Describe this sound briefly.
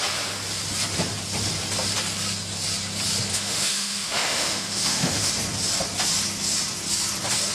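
Vertical packaging machine with weigher running: a steady hiss over a low hum, with irregular clicks and knocks from its moving parts.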